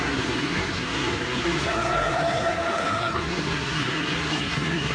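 A pack of motocross dirt bikes racing, many engines revving and overlapping in a loud, continuous drone. A higher engine note rises, holds for about a second and a half, then falls around the middle.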